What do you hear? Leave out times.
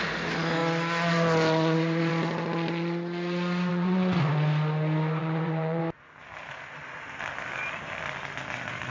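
Rally cars at full throttle on a tarmac stage: the engine revs climb high and drop back in steps at each upshift.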